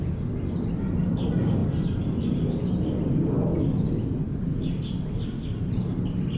in the morning, The sound of the aircraft, Bird cry